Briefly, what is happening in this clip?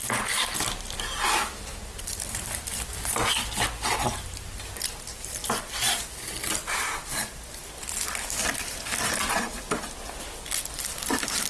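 Kitchen knife cutting through a whole baked eel on a wooden chopping board: irregular knocks of the blade on the board, with scrapes and clicks of the knife and spatula, a few knocks much sharper than the rest.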